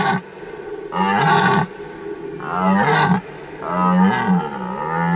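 Red deer stag roaring in the rut: a series of about five hoarse roars, the last and longest lasting about a second and a half. It is the stag's rutting call, announcing his dominance to rivals.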